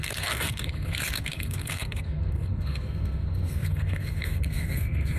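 Foil wrapper of a Pokémon card booster pack tearing and crinkling during the first two seconds. Then come quieter clicks of the cards being handled and flipped, over a steady low hum.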